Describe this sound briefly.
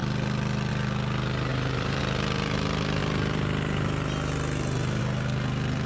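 Utility vehicle's engine running steadily at an even speed while towing a train of barrel-cart cars.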